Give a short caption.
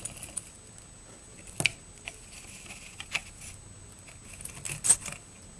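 Irregular light clicks, taps and short scrapes of a soldering iron tip against the pins of a surface-mount chip and the circuit board, as the chip is worked loose with ChipQuik low-melt solder.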